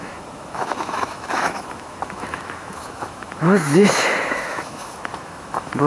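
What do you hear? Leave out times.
Footsteps crunching over broken brick and concrete rubble, with small scattered crackles.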